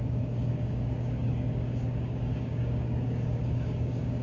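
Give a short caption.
Miller E2 electric furnace running in cooling mode, its blower moving air: a steady low hum over an even rush of air, unchanging throughout.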